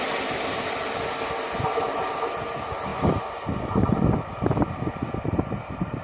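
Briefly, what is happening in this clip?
Locomotive-hauled train on electrified main-line track, a steady loud rush of running noise with a sharp hiss up high.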